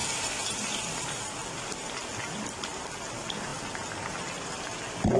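Coarsely ground masala paste sizzling in hot oil in a frying pan, freshly poured in. The sizzle is loudest at first and dies down steadily. There is a short knock near the end.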